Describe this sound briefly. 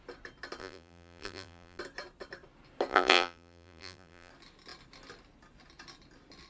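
Steel open-end wrench clicking and clinking against the brass generator nut of a Coleman 508A gasoline stove as the nut is snugged down a small turn. A string of short, sharp metal clicks.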